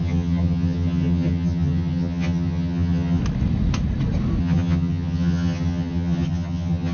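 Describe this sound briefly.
Airliner cabin noise: a loud, steady deep rumble of the jet engines and the wheels rolling on the ground, with small rattles and clicks from the cabin.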